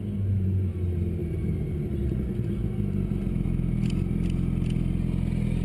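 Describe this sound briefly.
Yamaha YZF-R1's inline-four engine running at a steady low speed.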